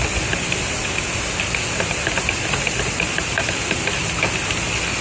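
Metal spoon stirring thin takoyaki batter in a plastic bowl, making light, irregular clicks and ticks against the bowl, with a faint steady hiss underneath. The clicks come thickest in the middle of the stretch, the loudest about three seconds in.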